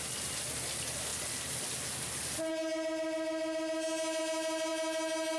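Heavy rain and a passing passenger train's rolling noise, then about two and a half seconds in a diesel locomotive's horn sounds one long, steady, loud note that is still holding at the end.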